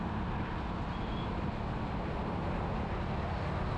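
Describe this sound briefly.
Steady road noise and engine hum of a vehicle driving along a highway in traffic.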